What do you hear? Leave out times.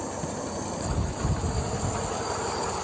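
A 7¼-inch gauge Quarry Hunslet live-steam locomotive running under steam, heard from the footplate: continuous running and exhaust noise with a steady steam hiss from a slightly leaking left-hand drain cock.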